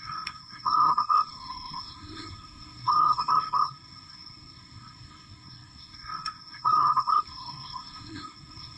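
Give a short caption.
Zebra dove (perkutut) cooing.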